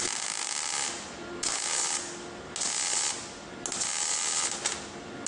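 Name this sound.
MIG welder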